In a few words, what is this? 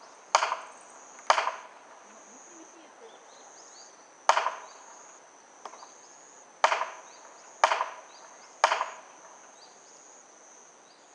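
wedge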